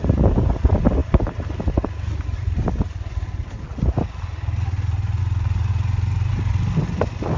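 A vehicle driving over a rough, rocky dirt road: a low engine rumble broken by repeated knocks and rattles from the bumps. For a few seconds past the middle the run is smoother and the engine hum steadier.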